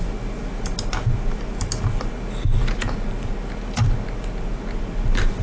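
Scattered computer keyboard and mouse clicks at a desk, irregular and a second or so apart, with a few low thumps, the loudest about two and a half seconds in.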